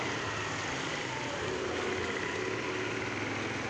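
Steady outdoor background noise, an even hiss and hum with no distinct events.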